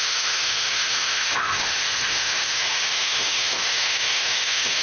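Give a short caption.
Boiled taro (arbi) pieces frying and sizzling steadily in hot mustard oil in a kadhai while being stirred with a metal spatula.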